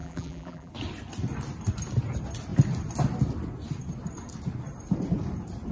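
Hoofbeats of a ridden horse moving over the soft dirt footing of an indoor arena: a run of dull low thuds, a few heavier ones around the middle and near the end.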